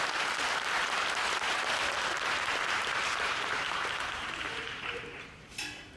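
Audience applauding, the clapping fading away steadily over several seconds. A short ringing knock sounds near the end.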